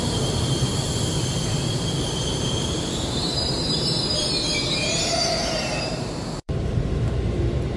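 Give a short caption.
Electric commuter train running past a station platform.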